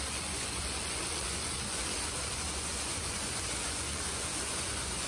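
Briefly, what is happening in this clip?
Steady rush of water pouring down a stepped wall waterfall and splashing from fountain jets into a pool.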